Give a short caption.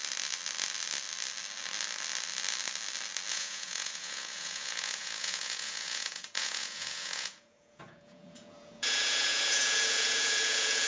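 Belt grinder running while a small steel part is ground against the abrasive belt.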